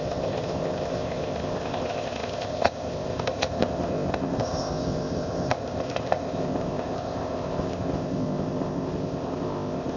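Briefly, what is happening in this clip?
Steady wind rush and road noise on a bike-mounted action camera's microphone as a cyclocross bike rides along a wet road.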